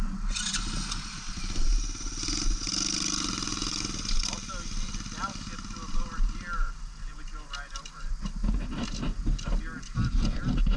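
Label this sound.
dirt bike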